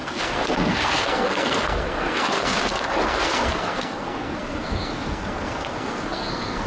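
Feet wading and splashing through a shallow, rocky trout creek, several splashing strides in the first half, then the creek's steady flow with a few faint high chirps.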